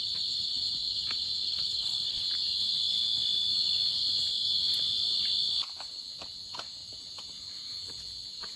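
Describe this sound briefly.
Crickets chirring at night in a steady, high-pitched, unbroken drone.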